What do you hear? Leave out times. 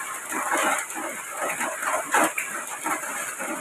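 Dry weaving strips being handled and plaited by hand: faint, irregular rustling with light clicks.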